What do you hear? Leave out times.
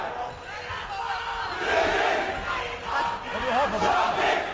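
A group of voices shouting and chanting together, loud and overlapping, in a reverberant hall, swelling and dropping in surges.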